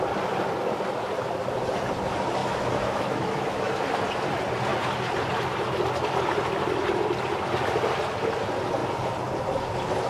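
Steady rush and splash of water along the hull of a wooden solar-electric boat under way, with no loud motor noise over it.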